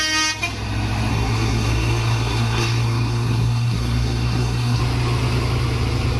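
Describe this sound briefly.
Heavy diesel trucks pulling up a hill close by, their engines droning low and steady under load.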